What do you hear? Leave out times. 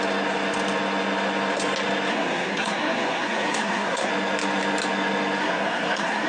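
Aluminium bottom case of a MacBook Pro being set back on the laptop and pressed into place: scattered light clicks and taps over a steady hum.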